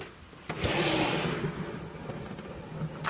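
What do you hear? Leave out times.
A drawer of an IKEA Alex drawer unit being pulled open.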